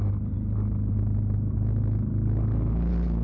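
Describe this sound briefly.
Can-Am Outlander 650 XMR's V-twin engine running through an aftermarket MBRP muffler while the ATV is ridden along a dirt trail, the engine note rising and falling several times as the throttle changes.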